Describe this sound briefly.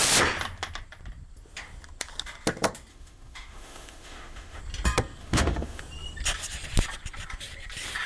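Uzi submachine gun firing short full-auto bursts.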